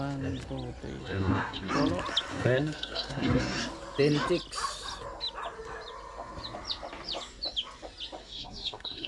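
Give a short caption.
Newly hatched chicks peeping.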